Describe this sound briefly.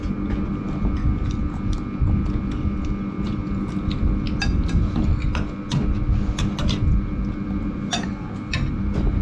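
Metal spoons clinking and scraping against ceramic bowls, in irregular sharp clicks, over a steady low hum.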